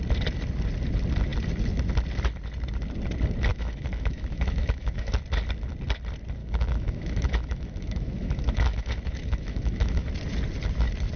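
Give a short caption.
Wind buffeting the microphone of a camera on a moving bicycle, with tyre and road rumble and rattle from bumps. A faint steady high whine runs underneath.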